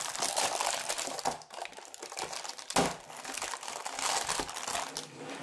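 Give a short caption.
Close-up eating sounds: crunching and chewing through the thin, agar-set sugar shell of candied mandarin tanghulu.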